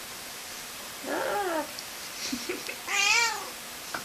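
A black cat meowing twice while being held, the second meow louder and higher.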